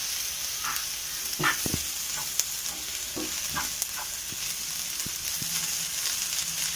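Onions, green chillies and curry leaves sizzling in oil in a nonstick frying pan while a wooden spatula stirs them, with scattered scrapes and taps of the spatula against the pan over a steady hiss.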